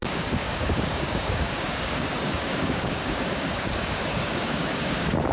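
Steady roar of muddy floodwater rushing and pouring over rock ledges, loud at close range, swelling louder near the end.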